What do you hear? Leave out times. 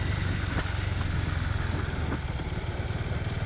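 Bajaj Dominar single-cylinder motorcycle engine running at road speed under heavy wind rush on the microphone, a steady low drone with hiss.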